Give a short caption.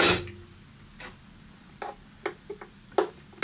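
Small hammer tapping nails through a steel toe plate into a leather boot sole: sharp single taps, often in quick pairs or threes, with pauses between.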